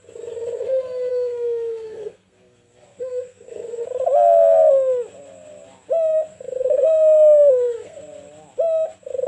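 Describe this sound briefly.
White (albino) Barbary dove cooing over and over.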